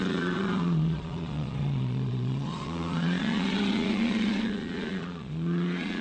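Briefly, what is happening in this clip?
Ford F-350 pickup's engine revving up and down over and over while its wheels spin in mud.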